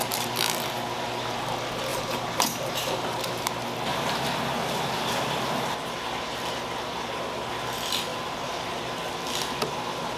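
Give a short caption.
Steady hiss of a running tap, with light knife clicks and scrapes as flatfish are scaled and filleted on the cutting boards.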